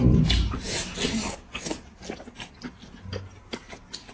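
Close-up eating sounds: a man chewing and slurping food from a bowl, loudest in the first second and a half, then quieter wet clicks of chewing.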